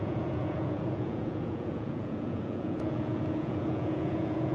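Sinotruk truck's diesel engine running steadily, heard from inside the cab as an even hum over a low rumble.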